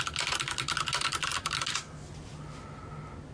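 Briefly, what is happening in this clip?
Typing on a computer keyboard.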